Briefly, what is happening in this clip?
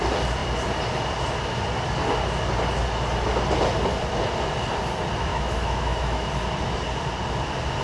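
Interior of a moving electric commuter train on CPTM Line 8: a steady low rumble of wheels on track with a thin, steady high whine over it, broken a few times by sharp clacks as the wheels cross rail joints.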